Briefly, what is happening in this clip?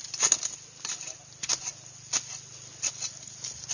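A long-handled harvesting chisel jabbed into the stalk of an oil palm fruit bunch among the spiny fronds: irregular sharp crackling scrapes and strokes.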